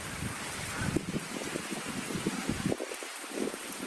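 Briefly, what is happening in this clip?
Steady heavy rain falling on a corrugated roof and the ground around it, with drops running off the roof edge.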